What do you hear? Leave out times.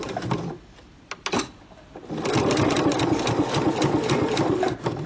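Domestic electric sewing machine stitching a short seam in stop-start runs: a few brief bursts.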